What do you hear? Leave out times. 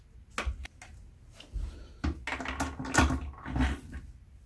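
Light plastic clicks and knocks as a Luxe Bidet Neo 320 attachment plate is set onto a toilet bowl and the plastic toilet seat is laid over it to line up the bolt holes.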